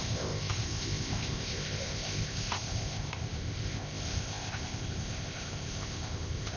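Food sizzling and steaming on a hot steel hibachi griddle as it is stirred, with a few light clicks of the metal spatula.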